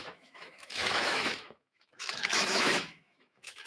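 Hook-and-loop (Velcro) fastening ripping apart as a fabric honeycomb grid is peeled off a Godox 30 x 120 strip box: a series of rips about a second apart, the last one short.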